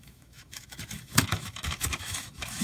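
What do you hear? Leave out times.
Handling noise: a scattered string of small clicks and taps, as of hard plastic being handled.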